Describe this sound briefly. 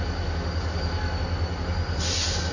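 Diesel freight locomotive's engine running with a steady low drone as it moves slowly toward the camera.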